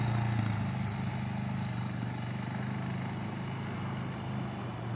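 Sport quad's engine running at low, steady revs as the quad pulls away at walking pace, gradually growing fainter.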